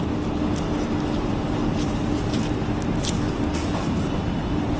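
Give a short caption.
Work-area background behind a sushi bar.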